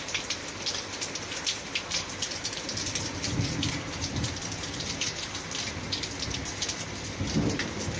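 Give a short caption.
Heavy rain falling.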